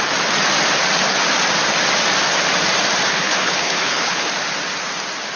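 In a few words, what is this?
noise hiss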